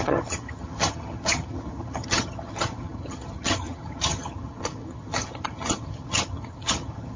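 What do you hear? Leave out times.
Close-up eating sounds of a person biting and chewing pizza.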